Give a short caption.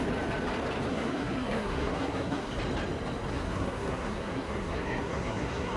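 R62A subway express train passing at speed on elevated track, its wheels running and clattering over the rail joints.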